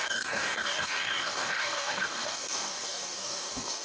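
Food sizzling and frying in pans on a stovetop, a steady hiss broken by a few clicks, the sharpest about two and a half seconds in.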